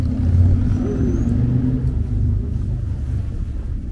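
Low, steady rumble of an engine running nearby, with city street noise around it.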